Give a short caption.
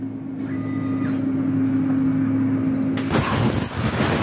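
Everlast PowerPlasma 82i plasma cutter on a CNC table cutting circular holes in steel plate.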